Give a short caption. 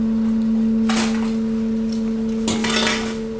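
Mixed waste knocking and clinking in a compactor hopper, bottles and cans rattling against each other and the metal walls.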